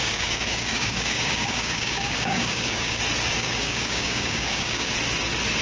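Sliced chicken sizzling steadily on a round grill pan, with one sharp click about two seconds in.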